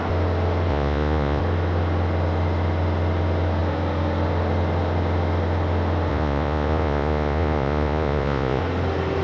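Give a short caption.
Bobcat S66 skid steer's diesel engine running steadily at working speed.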